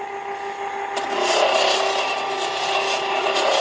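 A stone held against the spinning disc of a lapidary flat lap, grinding with a scratchy rasp that starts about a second in, over the steady hum of the machine's motor.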